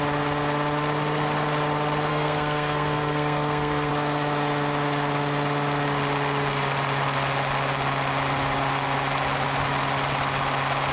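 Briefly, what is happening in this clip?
Bambino go-kart's small two-stroke engine, heard from on board the kart.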